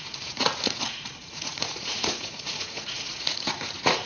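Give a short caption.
Clear plastic packaging film crinkling and crackling in irregular bursts as it is cut with scissors and pulled off a new motorcycle front fender.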